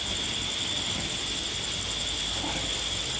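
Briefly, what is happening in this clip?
Crickets trilling steadily in one high, unbroken note over a low even hiss.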